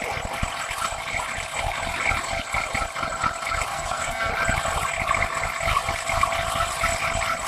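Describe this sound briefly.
Milling cutter on a metal planer mill making a long continuous cut along a steel wear rail: a steady cutting noise with a hiss of coolant mist and a steady high whine.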